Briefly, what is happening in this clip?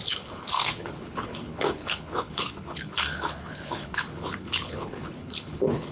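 Close-miked chewing of rice and curry eaten by hand: many short wet smacks and clicks of the mouth.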